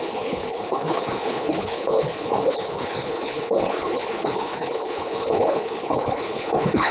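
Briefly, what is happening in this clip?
Wooden spatula stirring and scraping a sprouted green gram and spice mixture around a nonstick frying pan.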